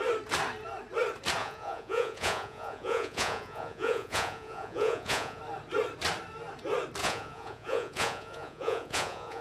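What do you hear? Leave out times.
Crowd of male mourners performing matam.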